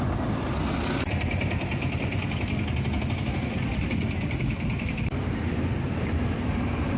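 A motor vehicle engine running close by, with a fast rattling beat for about four seconds, over a steady low rumble.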